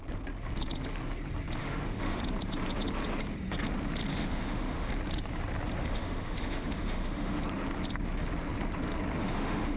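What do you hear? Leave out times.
Wind rushing over the microphone during a fast mountain-bike descent, with a constant rattle and many sharp knocks from the bike going over rough trail.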